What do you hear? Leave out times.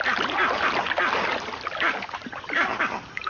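Muddy water splashing and sloshing in irregular bursts as crocodiles thrash over an impala carcass in a shallow pool.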